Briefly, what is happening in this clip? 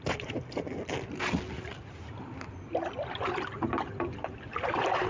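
River water splashing and sloshing in uneven surges as someone wades and scoops through the shallows searching for shrimp, with a few sharp knocks now and then.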